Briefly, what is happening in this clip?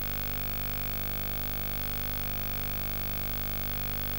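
Steady electrical hum and hiss with no programme sound, the noise floor of a silent tape transfer.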